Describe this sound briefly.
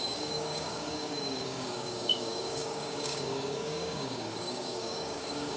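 Upright vacuum cleaner running steadily on carpet: a constant motor hum with a thin high whine, its lower pitch wavering a little as it is worked across the pile.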